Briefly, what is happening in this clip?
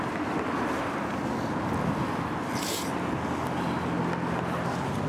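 Steady road traffic noise from passing cars.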